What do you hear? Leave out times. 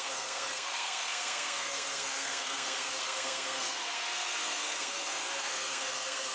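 Electric grinder starting up and grinding down welds in the sheet steel of a 1950 Ford's lower rear quarter panel. The steady grinding is loud, and its high whine dips and rises as the disc bears on the metal.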